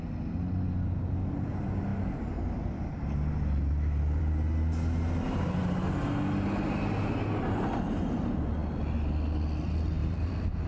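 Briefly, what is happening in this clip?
Heavy truck engines running loud, their pitch shifting up and down.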